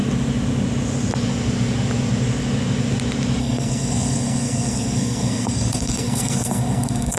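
A steady low hum, with scattered sharp clicks and scuffs from kittens pawing at and bumping into the phone as they play-fight. The loudest clicks come in a cluster from about five and a half to seven seconds in.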